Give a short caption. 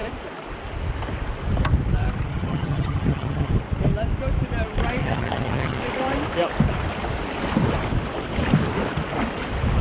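Whitewater rapids rushing and splashing around the hull of a canoe running through them, with wind buffeting the microphone.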